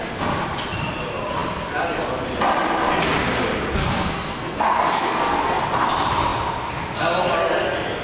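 Indistinct talking echoing in a racquetball court, with a few thuds.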